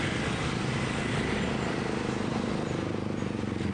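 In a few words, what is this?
motorcycle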